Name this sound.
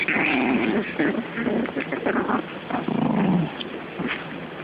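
puppy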